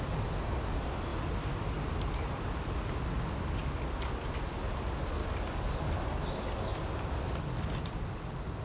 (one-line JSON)
{"title": "heiligenhaus, am steinbruch, tannenwind", "date": "2008-07-06 12:50:00", "description": "wind in grosser tanne, im hintergrund vorbeifahrt der kalkbahn, abends\nproject: :resonanzen - neanderland - soundmap nrw: social ambiences/ listen to the people - in & outdoor nearfield recordings, listen to the people", "latitude": "51.31", "longitude": "6.95", "altitude": "116", "timezone": "Europe/Berlin"}